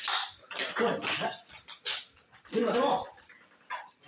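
Table tennis rally: a quick run of sharp clicks as the celluloid ball strikes the paddles and table. Two short yelps come in between, one about a second in and a longer one near three seconds.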